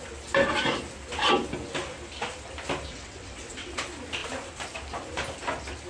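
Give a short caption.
Metal spatula scraping and clinking against a wok while stir-fried food is scooped out onto a plate, with a few sharp clanks.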